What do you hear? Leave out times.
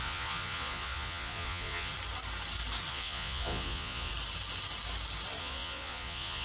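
Thin chicken breast fillets frying in hot oil on a flat comal griddle, a steady sizzle that swells louder several times as more pieces are laid down on the hot surface.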